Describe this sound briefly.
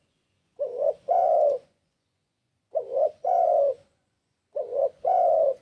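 Spotted dove (tekukur) cooing over and over.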